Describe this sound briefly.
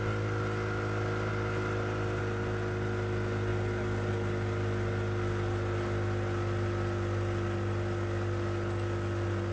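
Boat motor running steadily.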